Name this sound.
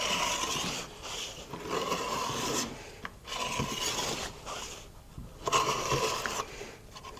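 trowel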